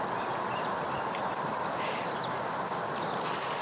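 A dog moving about in muddy grass: faint scattered clicks and scuffs of paws and nosing over a steady outdoor hiss, with a slightly louder knock just before the end.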